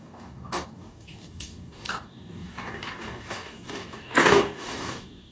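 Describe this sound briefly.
Handling of small packaging: faint clicks and rustles as a small cardboard box and a charging wire are turned over in the hands.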